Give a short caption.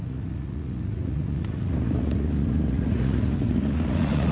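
Jet noise from an Airbus A340-313's four CFM56-5C turbofan engines as the airliner climbs past.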